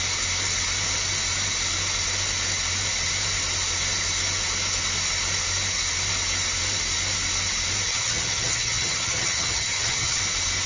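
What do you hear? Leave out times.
Chevrolet 454 (7.4 L) big-block V8 idling steadily, running on freshly fitted valve stem seals. It is heard first from outside the motorhome as a low hum.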